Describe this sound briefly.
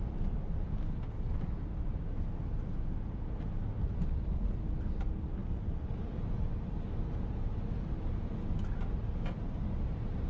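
Inside the cab of a Scania S460 truck on the move: its 13-litre straight-six diesel drones steadily at cruise under rumbling tyre and road noise.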